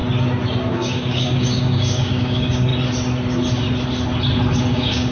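Mongooses squeaking in short high chirps, a few a second, while one mounts the other in mating, over a steady low hum.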